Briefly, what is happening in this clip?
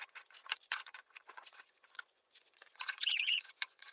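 Light scattered knocks and clicks of wood being handled.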